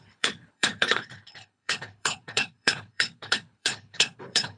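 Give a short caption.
Hand hammer striking a steel straight sickle (sidka hasua) blade on an iron anvil block.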